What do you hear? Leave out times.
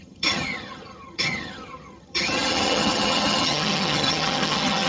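Brushless motors and 8-inch propellers of a hand-launched FPV quadcopter (Brother Hobby Avenger 2806.5 1700kv motors, HQ 8x4.5x3 props). It starts with two short throttle blips, each spinning up and winding down with a falling whine.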